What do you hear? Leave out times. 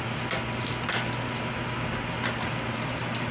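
Scattered clinks and clatter of metal kitchen utensils on a steel flat-top griddle.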